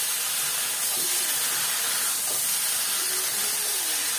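Masala sizzling in hot oil in a kadhai as fried cauliflower, boiled eggs and potatoes are stirred through it with a spatula: a steady hiss.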